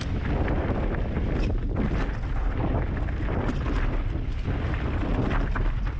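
Mountain bike ridden over a rough dirt trail: a steady low rumble of wind buffeting and tyres on the microphone, broken by frequent sharp clicks and rattles from the bike.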